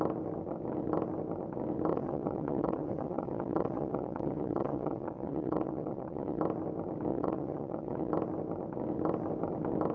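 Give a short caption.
Marbles rolling along a marble-run track.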